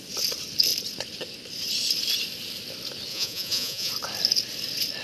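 Wet, muddy cast net rustling as it is gathered and handled over grass, with scattered light clicks over a steady high hiss.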